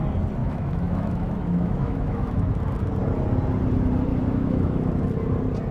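Steady low rumble of motorcycles running close by, with a faint steady hum joining in about halfway through.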